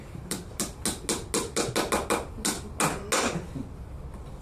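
Farrier's hammer driving a horseshoe nail into a horse's hoof: a quick run of about a dozen sharp metal taps that come faster and end in two harder blows about three and a half seconds in.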